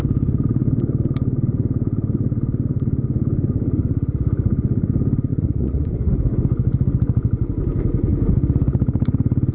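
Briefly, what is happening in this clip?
Royal Enfield Classic 350's single-cylinder engine running steadily under way, its exhaust beating in rapid, even pulses.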